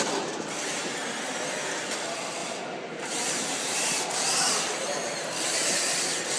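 Drill motors driving a gantry claw robot's carriage around its XY table, a continuous mechanical whirring and clatter that swells in uneven spurts, with a sharp click less than half a second in.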